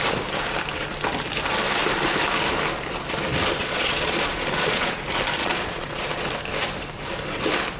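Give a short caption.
Paper takeout bag crinkling and rustling as hands rummage through it, with irregular crackles of handled paper and packaging.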